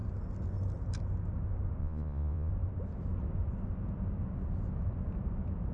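Steady low hum over a rumbling noise bed, with a sharp click at the start and another a little over half a second in.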